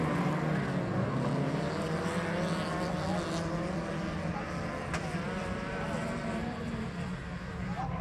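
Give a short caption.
A pack of autocross cars racing on a dirt track, several engines revving up and down together as they pass.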